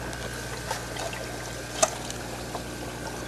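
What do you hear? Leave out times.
Reef aquarium sump running: a steady rush of trickling, pouring water over a low steady pump hum.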